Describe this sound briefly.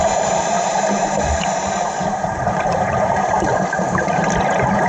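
Underwater sound heard through a dive camera: a steady watery hiss with a faint hum.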